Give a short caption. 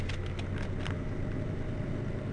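Mercedes-Benz Citaro Facelift city bus's rear-mounted engine idling steadily while the bus stands still, with occasional clicks.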